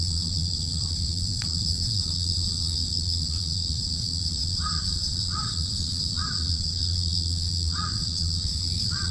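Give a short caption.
A steady chorus of insects, a high continuous buzz, over a low outdoor rumble.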